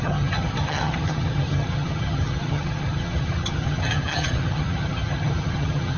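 A few light metallic clinks and clicks as the brake caliper bracket bolts and caliper are handled and threaded in by hand, the loudest a little past the middle, over a steady low hum.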